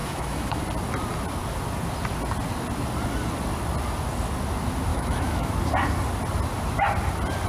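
A dog giving a few short barks, the loudest about six and a half seconds in, over steady low background noise.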